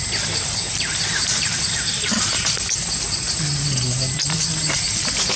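Long-tailed macaques close by, giving a few short sharp calls, with a low drawn-out call from about three and a half seconds in.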